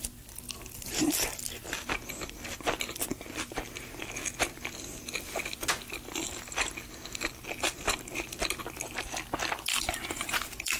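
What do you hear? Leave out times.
A person chewing a bite of deep-fried sushi roll.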